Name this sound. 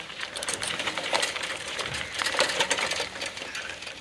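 footsteps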